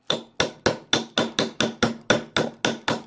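Hammer tapping rapidly, about four sharp blows a second after a short pause, each with a brief ring, seating wooden handle scales onto brass pins through a full-tang knife's tang.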